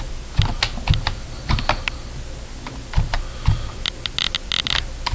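Irregular light clicks of a computer keyboard and mouse being worked, spread through, with a quicker run of clicks about four to five seconds in.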